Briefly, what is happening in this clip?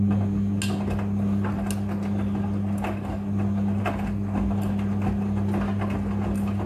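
Midea front-loading washing machine running, its drum turning wet clothes: a steady motor hum with many light clicks and knocks from the load.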